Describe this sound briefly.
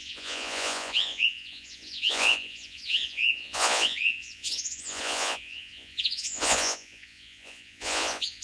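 Birds chirping and singing throughout.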